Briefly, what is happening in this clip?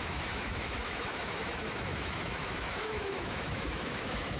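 Waterfall pouring steadily down a rock face into a pool: a constant, even rush of water.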